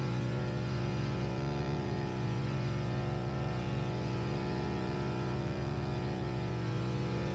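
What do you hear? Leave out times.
Archaeopteryx hang glider's electric pusher propeller running at a steady pitch, heard from inside the cockpit, with a steady hiss over it.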